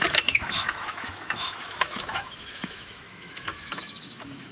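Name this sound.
stationary engine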